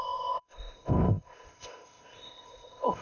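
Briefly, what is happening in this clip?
A steady 1 kHz test-tone beep.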